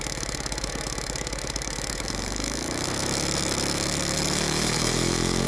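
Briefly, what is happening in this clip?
Small engine of a radio-controlled model airplane running at idle, heard close up from a camera on the airframe.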